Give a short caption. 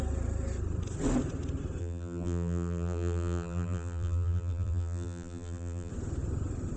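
Yamaha Aerox 155 scooter's single-cylinder engine and CVT running in slow traffic.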